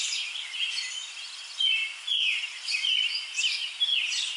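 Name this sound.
birds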